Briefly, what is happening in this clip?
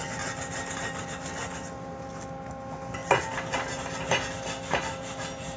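Slag being chipped and scrubbed off a 7018 stick weld on steel plate.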